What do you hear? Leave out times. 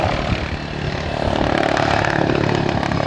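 Police helicopter flying close overhead.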